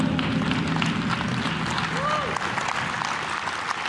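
Audience applauding, scattered clapping over a murmur of voices in the room.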